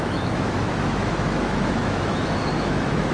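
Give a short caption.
A steady, even rushing noise.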